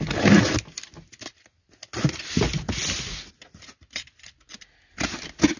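Box cutter slitting the packing tape on a cardboard box in three short scratchy stretches, with the box shifted on the table between them.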